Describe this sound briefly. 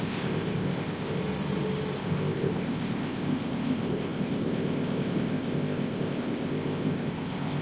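Steady electric hum of the smoking cabinet's small circulation fans running, a low, even drone that does not change.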